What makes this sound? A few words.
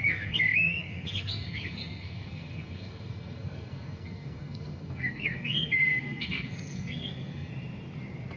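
bird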